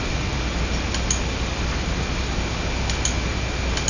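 Three faint computer mouse clicks, each a quick double tick of button press and release: about a second in, about three seconds in, and at the very end, over near-silent room tone.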